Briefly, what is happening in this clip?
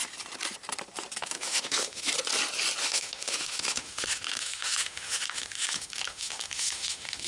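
A sheet of origami paper crinkling and rustling as it is folded and creased by hand, in dense crackles.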